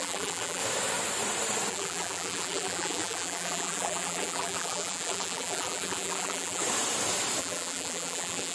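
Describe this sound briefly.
Small waterfall pouring down rock into a plunge pool: a steady rush of falling and splashing water.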